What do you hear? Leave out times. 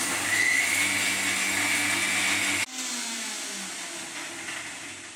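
Electric mixer grinder grinding roasted curry leaves, garlic and spices into a dry chutney.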